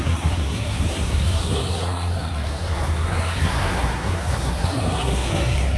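Wind and water noise: an even rushing that swells around the middle, over a steady low rumble.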